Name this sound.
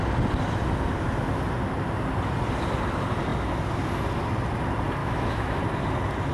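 truck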